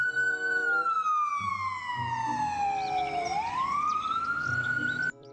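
Ambulance siren wailing: a slow rise, a long slow fall, then a rise again, cut off abruptly near the end.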